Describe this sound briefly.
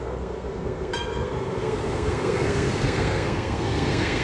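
A VR commuter train passes close, its wheels and running gear making a loud rumble.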